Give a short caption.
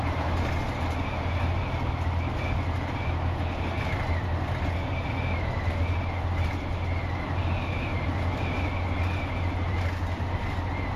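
Steady low drone of a highway coach's engine and road noise heard inside the moving bus, with a thin high whine wavering slightly in pitch above it.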